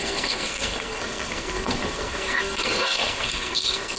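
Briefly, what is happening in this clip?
A metal spatula stirs and scrapes eggplant and fried anchovies in an aluminium wok, with frequent clatters against the pan over a steady sizzle.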